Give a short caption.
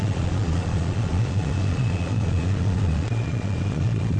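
Superyacht's engines running as it pulls away from the berth: a steady low drone with a faint high whine that slowly falls in pitch.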